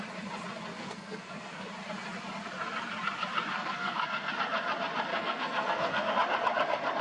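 Twin ALCo WDM-3A diesel locomotives with 16-cylinder engines chugging as they haul a long passenger train, heard from a distance. The sound grows louder from about two and a half seconds in, with a regular beat and clicking towards the end as the coaches roll past.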